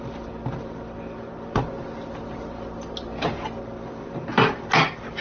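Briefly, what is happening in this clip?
Dough being portioned with a metal bench scraper on a wooden board: scattered soft taps and knocks as the scraper cuts through and the dough pieces are handled and set down, with a couple of sharper knocks. A faint steady hum sits underneath.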